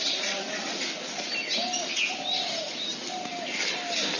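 Birds calling: a run of short, arched, cooing notes about twice a second, with thin higher chirps of small birds over them. A couple of brief scratchy scrapes come about halfway through and near the end.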